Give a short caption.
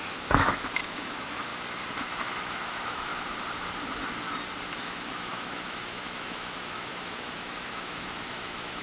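Hands digging through loose beach sand for a metal-detector target over a steady background hiss.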